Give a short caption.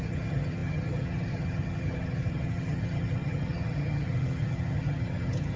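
A steady low hum with a faint steady high tone above it and a few faint ticks.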